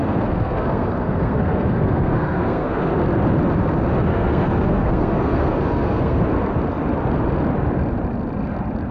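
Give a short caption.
Wind buffeting the microphone of a camera on a moving bicycle, a low rumbling noise that swells and eases as the bike rolls along the pavement.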